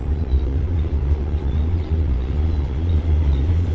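Diesel railcar approaching slowly from a distance: a steady low rumble.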